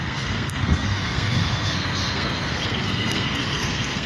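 Steady outdoor city background noise at a tram stop, with faint bird chirps. A faint high tone falls slowly from about three seconds in, and there is one sharp click near the end.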